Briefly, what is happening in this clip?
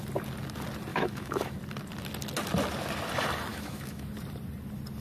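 Pond water sloshing and splashing as a fishing net is hauled in from the water, with a few sudden splashes, over a low steady hum.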